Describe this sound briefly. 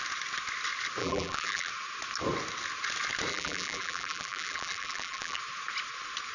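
Small scattered clicks and light scraping of hand wiring work at a switch box: a screwdriver on the switch and bare copper ground wires being twisted together.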